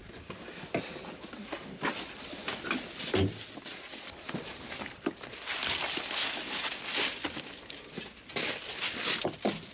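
Rustling and scattered knocks of someone moving around a side-by-side in dry corn-stalk stubble, with one louder thump about three seconds in.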